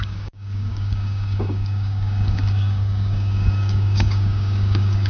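Steady low drone with faint high whining tones from the ATR 72-500 turboprop standing on the apron. Scattered knocks of passengers' footsteps sound on the metal boarding stairs.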